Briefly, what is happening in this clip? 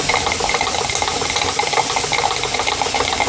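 Märklin 16051 live-steam model engine, a twin-cylinder engine with two flywheels, running steadily after being turned down to a slower speed: a continuous rattle of its moving parts mixed with the hiss of steam.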